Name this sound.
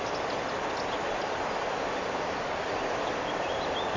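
electric train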